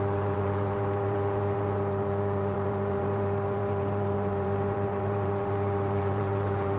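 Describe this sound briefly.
Paramotor engine and propeller running in flight: a loud, unbroken drone of steady pitch, held at power for a climb.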